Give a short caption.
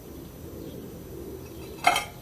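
A glass measuring jug set down on stone patio tiles.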